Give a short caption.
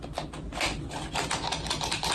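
A cream gel liner's cardboard packaging being handled and opened by hand.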